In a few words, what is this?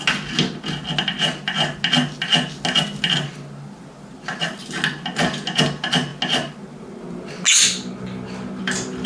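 parrot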